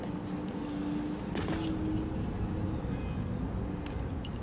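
Steady hum of road traffic with drifting engine tones. A sharp click about one and a half seconds in is the loudest sound, with a few light ticks near the end.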